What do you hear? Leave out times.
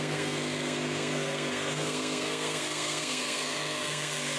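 Supercharged Gen III Hemi V8 of a modified mini pulling tractor running hard at high, steady revs.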